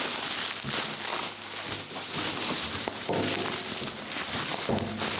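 Bubble wrap and plastic film crinkling and rustling as they are pulled off a large wrapped part by hand: a steady, dense crackle with many small irregular snaps.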